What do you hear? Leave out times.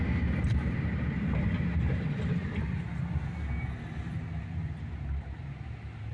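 Inside a moving car, a steady low rumble of engine and tyre noise that slowly gets quieter.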